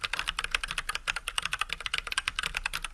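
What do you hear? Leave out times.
Steady, continuous typing on an Archon AK87 hot-swap mechanical keyboard fitted with unlubricated Everglide Red 67g linear switches with switch films and white PBT keycaps: a dense, even stream of key clacks with no pauses.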